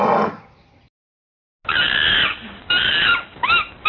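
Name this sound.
animal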